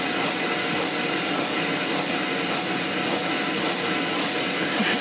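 Inflatable bounce house's electric blower fan running steadily: a constant rush of air with a faint hum.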